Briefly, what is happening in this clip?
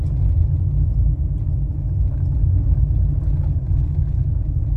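Car driving slowly along a street: a steady low rumble of engine and road noise.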